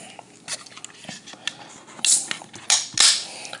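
Aluminium beer can being cracked open: after a couple of seconds of faint handling ticks, a short hiss, a click and a sharp crack of the pull tab come near the end.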